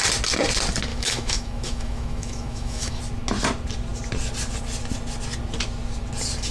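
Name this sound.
booster pack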